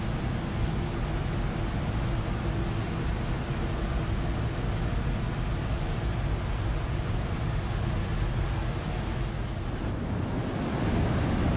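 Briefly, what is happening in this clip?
Steady rushing of the Saltos del Monday, a large waterfall about 70 metres wide.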